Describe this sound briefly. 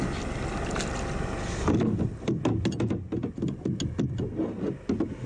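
Wind rumbling on the microphone over water lapping against a plastic kayak.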